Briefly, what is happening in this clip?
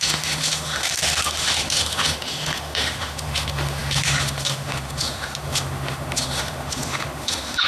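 Close-miked biting, crunching and chewing of shaved ice, with sharp crunches at irregular intervals as chunks of packed shaved ice are broken off and eaten.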